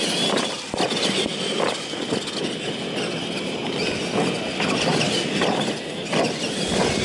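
Radio-controlled monster trucks racing over a dirt course, their motors running hard and tyres churning the dirt, with several sharp knocks as they hit and land from the jumps.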